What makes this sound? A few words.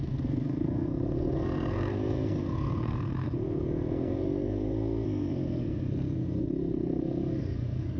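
ATV engine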